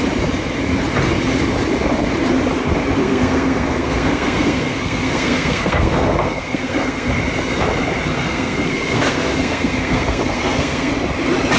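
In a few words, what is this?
freight train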